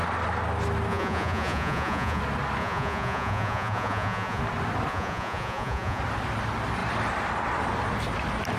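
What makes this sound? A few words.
siren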